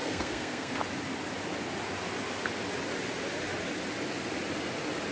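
Steady rush of a waterfall, water pouring over its drop in an even, unbroken noise.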